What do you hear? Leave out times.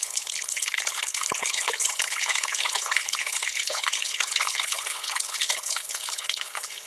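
Water trickling and dripping into a pond in a steady patter of small splashes.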